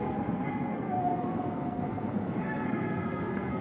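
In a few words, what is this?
train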